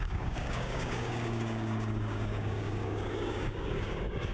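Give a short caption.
Single-engine turboprop airplane, a Pilatus PC-12, passing close overhead and climbing away: a loud, steady drone of turbine and propeller.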